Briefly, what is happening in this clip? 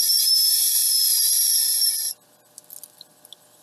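Handheld butane torch lighter burning.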